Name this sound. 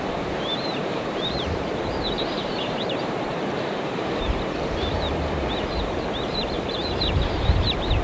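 bird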